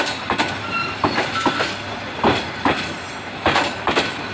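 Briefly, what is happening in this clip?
Passenger train coaches rolling past close by, the wheels clacking rhythmically over the rail joints.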